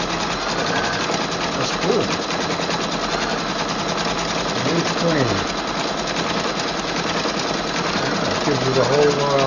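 Brother Innovis 2800D embroidery machine stitching out a design, its needle running at a fast, even rate.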